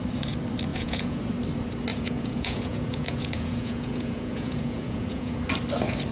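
Small crisp clicks and crinkles of cardstock and foam adhesive dimensionals being handled and pressed in place, scattered irregularly over a faint steady hum.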